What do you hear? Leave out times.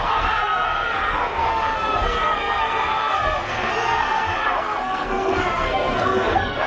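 Boxing crowd shouting and cheering during a bout, many voices overlapping without a break.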